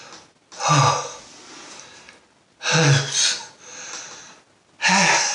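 A man sneezing in a fit, mouth uncovered: three loud sneezes about two seconds apart, with gasping breaths between them.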